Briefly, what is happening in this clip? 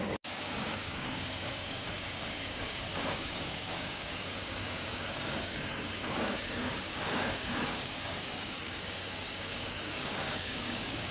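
Carpet-cleaning extraction wand hissing steadily as it sprays and sucks water while being drawn over carpet.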